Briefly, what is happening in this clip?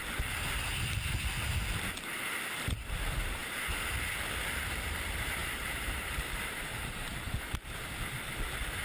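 Heavy wind buffeting on a GoPro action camera's microphone during a high-speed downhill ski run: a loud, gusting low rumble with a rushing hiss, cut by several brief dropouts.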